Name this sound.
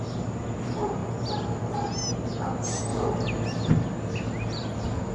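bird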